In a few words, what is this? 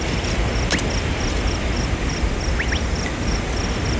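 insects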